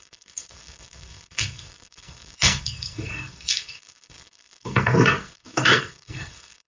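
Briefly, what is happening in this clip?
Plastic K'nex connectors and rods clicking and rattling as they are handled and snapped together, a dozen or so short sharp clicks.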